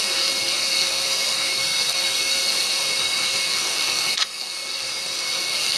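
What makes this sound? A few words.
electrical whine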